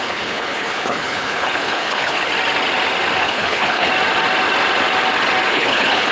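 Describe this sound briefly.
The 2017 Mercedes-Benz E200's M274 2-litre turbocharged inline-four idling steadily, getting gradually louder over the stretch.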